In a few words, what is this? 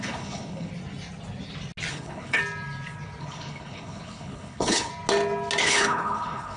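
wok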